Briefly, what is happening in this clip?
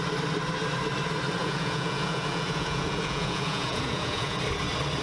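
Car engine idling steadily.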